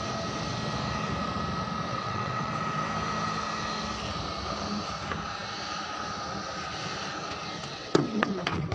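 Hot-air heat gun running steadily, a constant whooshing hiss with a steady whine, blowing on a speaker's dust cap to soften its glue. Near the end it is switched off with a few clicks and its fan winds down.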